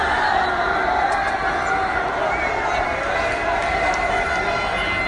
Crowd celebrates 1
A recording I made shortly after Italy beat England in the Euro-Finals 2021. People shouting and screaming, general commotion.
car, crowd, demonstration, shouting, soccer